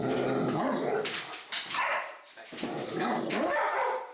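Great Dane barking in two long, wavering bouts, with a short bark between them.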